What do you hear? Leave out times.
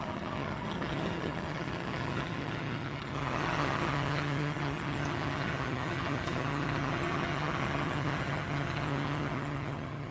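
A steady low engine hum of a motor vehicle.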